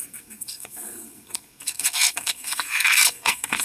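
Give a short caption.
A printed paper sheet being folded and creased by hand, with crackling and rustling of the paper as fingers press along the folds.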